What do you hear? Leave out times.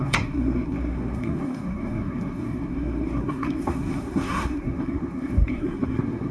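Hands kneading dough in a large metal bowl, with scattered sharp knocks and clinks against the metal, over a steady low hum.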